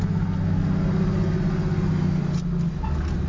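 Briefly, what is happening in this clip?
Four-wheel-drive's engine running at low revs, heard from inside the cabin as the vehicle crawls over a rough dirt track, with a few sharp knocks and rattles from the body over the bumps.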